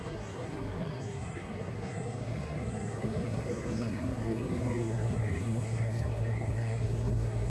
Soundscapes > Indoors
Space, Birds, Urban, Birds and Voices - Biennale Exhibition Venice 2025
Space, birds, urban, voices and birds Sound recorded while visiting Biennale Exhibition in Venice in 2025 Audio Recorder: Zoom H1essential